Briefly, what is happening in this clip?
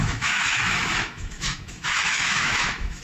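Paint roller on a telescopic pole rolling thinned joint compound along plasterboard ceiling joints.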